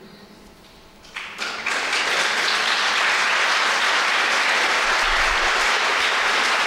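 Audience applauding. The clapping starts about one and a half seconds in, after a short quiet pause, and then holds steady.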